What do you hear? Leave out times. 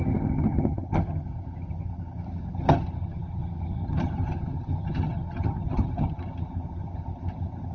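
Mack LE McNeilus rear-loader garbage truck's diesel engine running.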